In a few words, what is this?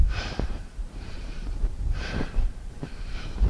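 breathing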